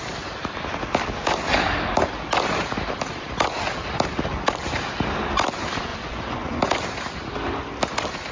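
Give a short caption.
25-shot, 200-gram consumer firework cake (Outlaw Fireworks' Do It For The Gram) firing shot after shot.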